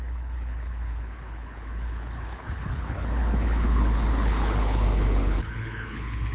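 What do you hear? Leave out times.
Road traffic: a car running along the road beside the path, its low rumble and tyre noise growing steadily louder.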